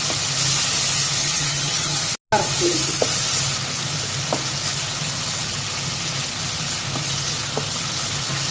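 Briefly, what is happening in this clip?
Chicken strips and garlic cloves sizzling in hot oil in a nonstick pan, stirred with a wooden spatula that gives a few light clicks against the pan, over a steady low hum.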